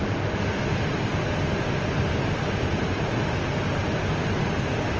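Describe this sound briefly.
Steady cockpit noise of an Airbus A320 on approach: an even rushing hiss of air and engine and ventilation hum, with no change in level.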